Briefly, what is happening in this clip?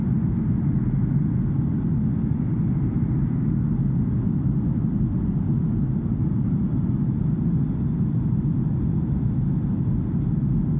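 Jet airliner cabin noise at cruise: a steady, even low rumble of engines and airflow, with no change in level throughout.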